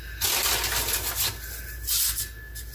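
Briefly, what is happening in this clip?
Wafer cookies being dropped one by one into paper cupcake liners in a metal muffin pan: a run of light, irregular taps and clicks.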